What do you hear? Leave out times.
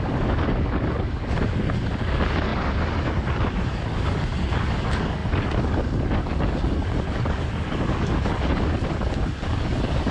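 Heavy, steady wind buffeting the microphone of a bicycle-mounted action camera riding at speed.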